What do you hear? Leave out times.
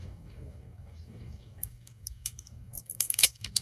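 Plastic shrink-wrap seal on a small gel polish bottle being cut with scissors and peeled off.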